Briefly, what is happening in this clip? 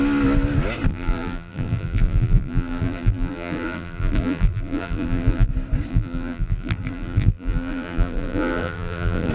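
Dirt bike engine revving up and down as it is ridden hard over a rough woodland trail, with frequent knocks and clatter from the bike over the ground.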